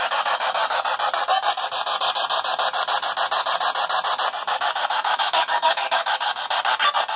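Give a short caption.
A handheld P-SB7 spirit box sweeping through radio frequencies: loud, steady hissing static, finely chopped as it scans, with no low end. The uploader marks it as holding faint EVP voices: an unknown female, an unknown male and low whispering.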